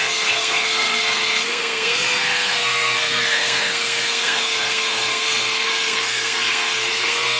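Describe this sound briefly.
Corded angle grinder spinning up with a rising whine.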